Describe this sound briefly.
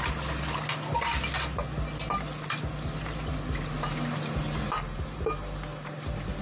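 Tap water running into a kitchen sink while a black cooking pot and its glass lid are scrubbed with a sponge. Scattered clinks and knocks of the lid and pot against the sink, in clusters.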